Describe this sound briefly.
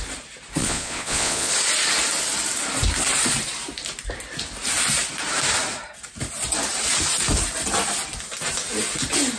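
Rustling and scraping from a person sitting down and handling a cardboard shipping box, with several dull thumps along the way.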